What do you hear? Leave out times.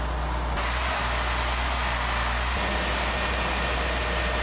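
Steady road-traffic noise from a busy freeway, followed after several abrupt cuts by a steady low outdoor rumble.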